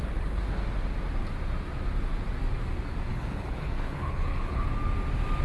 Hsinchu City - Intersection Traffic Noise
Intersection, Traffic Noise, Binaural recordings